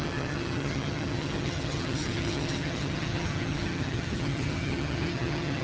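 Double-stack intermodal freight train's container-laden well cars rolling past at steady speed: a continuous loud rumble of steel wheels on rail, with a clickety-clack over the rail joints.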